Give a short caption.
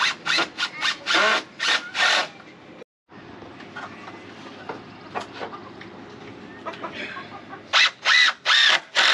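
Cordless power driver driving screws into wooden roof framing.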